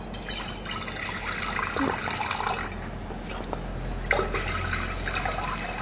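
Water pouring from a metal vessel into an empty pressure cooker, splashing on the pot's bottom. The pour eases about two and a half seconds in and picks up again a little later.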